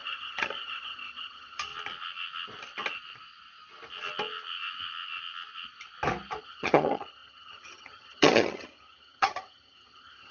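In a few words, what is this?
roofing sheets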